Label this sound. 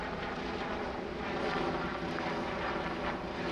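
helicopter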